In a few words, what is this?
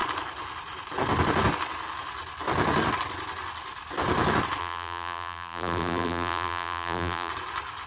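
model engine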